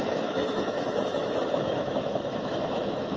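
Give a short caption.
An Amtrak passenger train's stainless-steel cars passing at speed.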